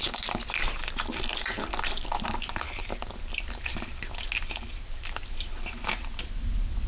Mont-Saint-Guibert, Belgique - Cats eating
My two cats, eating, early in the morning. This could perhaps be considered as an horror film ;-)
Mont-Saint-Guibert, Belgium